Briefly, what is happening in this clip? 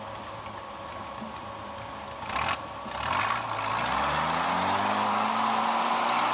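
Off-road trial jeep's engine running low.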